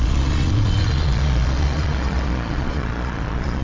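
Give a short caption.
Street traffic on a wide boulevard: a steady low rumble of cars passing.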